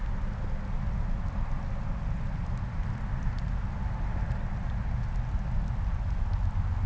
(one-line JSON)
{"title": "Moorlinse, Berlin Buch - near the pond, ambience", "date": "2020-12-23 22:19:00", "description": "22:19 Moorlinse, Berlin Buch", "latitude": "52.64", "longitude": "13.49", "altitude": "50", "timezone": "Europe/Berlin"}